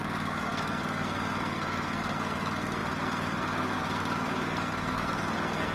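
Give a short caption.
Engine idling steadily.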